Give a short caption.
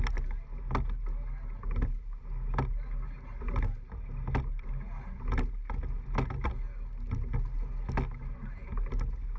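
A rowing eight under way at race pace: water rushing along the hull right at the microphone, with wind noise and frequent sharp clicks and knocks through the strokes.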